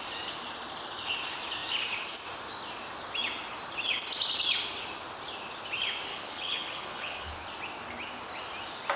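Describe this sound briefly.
Birds chirping and singing over a steady background hiss.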